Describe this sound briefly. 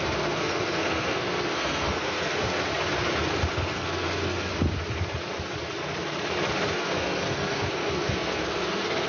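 Steady mechanical hum and low rumble with a few brief knocks.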